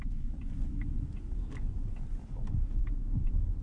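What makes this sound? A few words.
car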